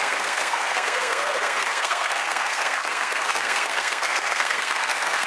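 Studio audience applauding steadily, dense clapping at an even level, rewarding a contestant's accepted answer.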